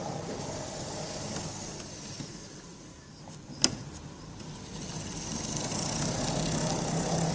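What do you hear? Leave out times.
Model Heljan Class 35 Hymek diesel locomotive running on the track.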